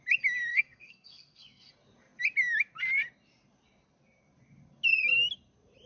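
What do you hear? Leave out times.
Black-breasted oriental magpie-robin (kacer) singing.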